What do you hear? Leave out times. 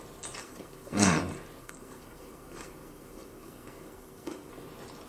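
A man biting into and chewing a loaded nacho chip close to the microphone: a few short, sharp crunches and soft chewing sounds.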